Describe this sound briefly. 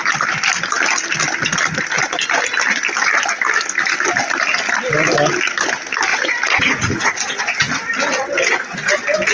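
Many schoolchildren clapping their hands in steady, continuous applause, with voices mixed in.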